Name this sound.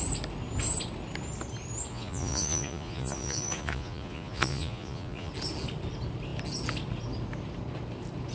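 bird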